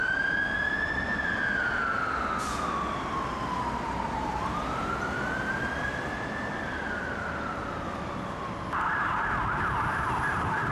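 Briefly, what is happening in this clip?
Two UK fire engine sirens over traffic noise.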